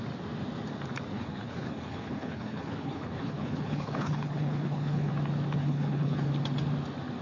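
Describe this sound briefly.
Truck driving: steady engine and road rumble.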